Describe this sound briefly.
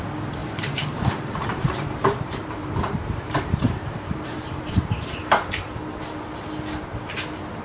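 Irregular plastic clicks and knocks as the parts of a disassembled Epson L120 inkjet printer are handled, over a steady hum from an electric fan.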